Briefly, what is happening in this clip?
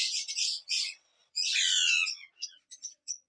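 Parakeet chicks squawking: harsh, rasping calls that slide downward in pitch, coming in about four bursts with short gaps between them.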